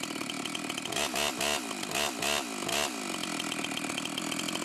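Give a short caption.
Husqvarna 288 XP two-stroke chainsaw running at a steady idle.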